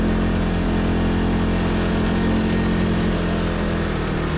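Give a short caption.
A vehicle engine running continuously under way.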